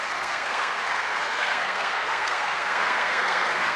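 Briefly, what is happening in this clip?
Members of parliament applauding together in a large chamber.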